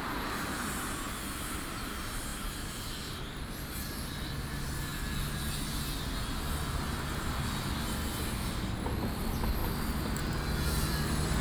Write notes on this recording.
in the parking lot, Very hot weather, Traffic Sound